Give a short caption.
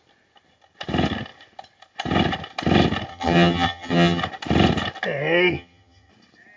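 Vintage Stihl 045 AV two-stroke chainsaw being pull-started: about ten quick pulls of the recoil starter, each a short burst of the engine being spun over, in two runs with a pause between. It does not catch, and the last pull ends in a falling whir.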